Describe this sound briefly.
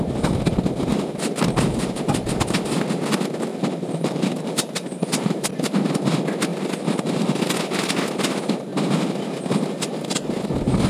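Small petrol engine running steadily while its blade chops through dry branches, giving a dense, irregular crackle of snapping wood over the engine hum.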